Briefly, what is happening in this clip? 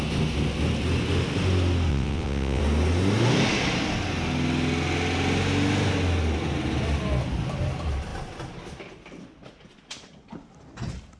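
Subaru BRAT's flat-four engine running and being revved.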